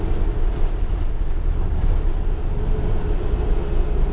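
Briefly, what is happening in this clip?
Interior sound of a 2015 Gillig Advantage transit bus under way: the engine and drivetrain running steadily over a constant hum of road noise.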